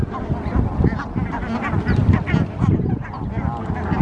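Repeated short honking bird calls over a steady low background rumble.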